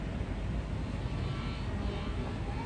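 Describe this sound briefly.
Steady background traffic noise.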